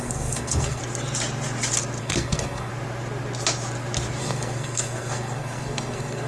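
Chrome trading cards being flipped and handled, giving a few sharp clicks and taps, the loudest about two seconds in, over a steady low hum.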